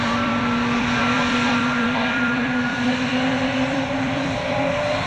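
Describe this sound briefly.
Jet airliner engines running loud, with several whining tones that slowly shift in pitch over a steady rush.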